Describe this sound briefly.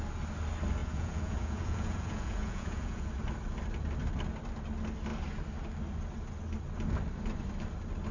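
Car engine and tyre noise heard from inside the cabin while driving, a steady low drone.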